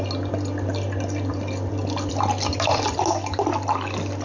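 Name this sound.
beer pouring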